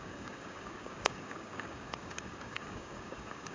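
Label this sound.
clicks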